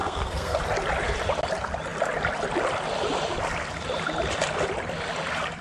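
Shallow creek water running over a gravel bottom: a steady rushing and rippling of the current.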